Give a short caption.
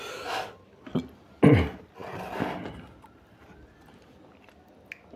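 Close-up eating sounds of mutton curry with rice: a few separate loud mouth sounds with two longer hissy slurps, and quiet chewing in between.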